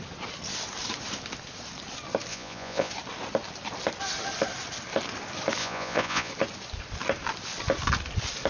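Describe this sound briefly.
Large cleaver-like knife chopping onions on a wooden cutting board.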